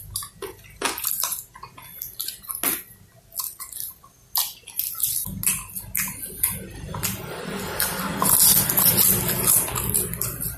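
A person chewing fried pepper chicken close to the microphone: scattered wet mouth clicks and smacks, turning into steadier, louder chewing about halfway through.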